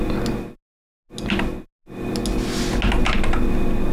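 Computer keyboard keystrokes: a few scattered key clicks, then a quick cluster of several near the middle, including a Command-S save shortcut, over a faint steady hum. The sound cuts out to dead silence twice between them.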